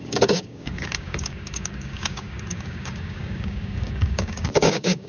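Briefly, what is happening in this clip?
Hand tools and fasteners clinking against metal.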